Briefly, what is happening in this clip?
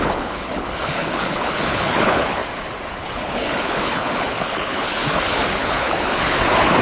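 Low surf breaking and washing up a sand beach, a hissing rush that swells and falls away in a slow rhythm.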